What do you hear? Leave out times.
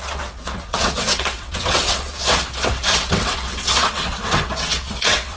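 Packing tape and cardboard flaps of a shipping box being torn open by hand.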